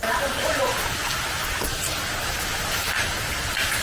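Dog eating from a plastic food dish, with irregular short clicks of chewing and of its muzzle against the dish.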